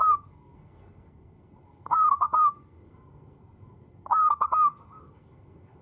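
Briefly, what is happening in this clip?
Zebra dove (perkutut) cooing.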